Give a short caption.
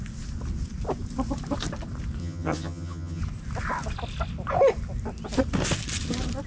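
Chickens clucking softly in short scattered calls while they forage.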